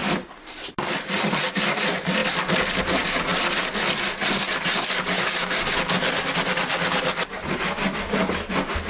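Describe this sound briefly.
Stiff couch-grass brush scrubbing sawdust back and forth over a leaded stained-glass panel, a rough rapid scratching rub in quick repeated strokes that breaks off briefly a few times. The sawdust is rubbed over the panel to clean the glass and the leads.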